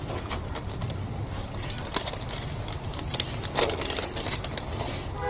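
Clear plastic bag around model-kit sprues crinkling as it is handled and opened, with scattered small clicks and crackles of the plastic.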